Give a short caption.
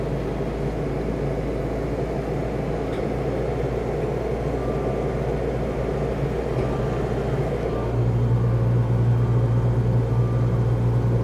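Caterpillar crawler dozer's diesel engine running steadily under load as its steel tracks crawl up onto a lowboy trailer deck, the engine note swelling and easing several times.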